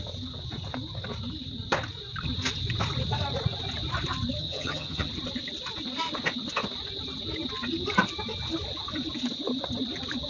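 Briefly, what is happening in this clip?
Steady high insect drone, like crickets, under faint wet handling sounds as shredded bamboo shoots are squeezed and drained by hand over a pot.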